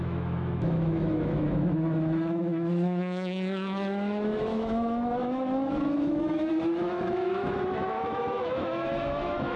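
Racing prototype engines at full throttle on the straight, one of them the Lola-Aston Martin B09/60's V12. One engine note climbs steadily in pitch for several seconds as the car accelerates, then levels off, with other engines under it.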